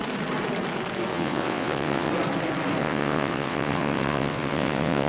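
A steady engine drone with a slowly drifting pitch, growing slightly louder.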